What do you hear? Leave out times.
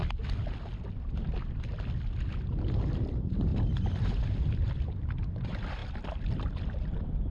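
Strong wind buffeting the microphone, with a hooked fish splashing and thrashing at the surface beside a flats skiff as it is pulled in on the line.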